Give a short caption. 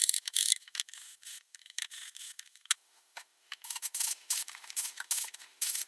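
Hand sanding of a plywood box with sandpaper.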